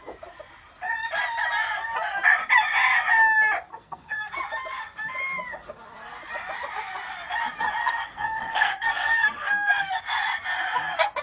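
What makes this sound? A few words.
rooster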